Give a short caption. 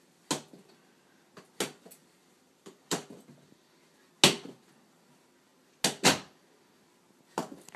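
A belt lashed repeatedly against the wall and its light switch.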